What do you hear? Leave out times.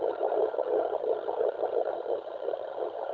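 Fetal heartbeat through the speaker of a Huntleigh Dopplex FD2 handheld Doppler: a fast, rhythmic pulsing, quicker than the mother's own heartbeat.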